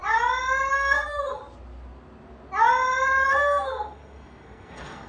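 Domestic cat giving two long, drawn-out meows, each about a second and a half and dropping in pitch at the end.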